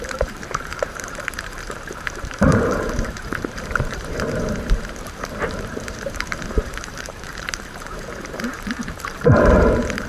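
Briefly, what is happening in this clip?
Water sloshing and gurgling, muffled, with irregular swells and a few sharp knocks.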